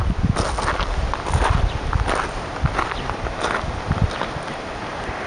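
Irregular light knocks and scuffs, a few each second, over an uneven low rumble.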